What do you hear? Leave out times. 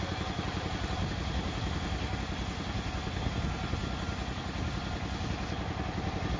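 Large sawmill band saw running steadily as a long wooden plank is fed through the cut. A fast, even mechanical throb from its drive has a thin, steady high whine over it.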